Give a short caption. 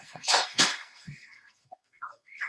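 Whiteboard eraser wiping across the board in a series of irregular strokes.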